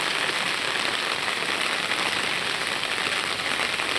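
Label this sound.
rain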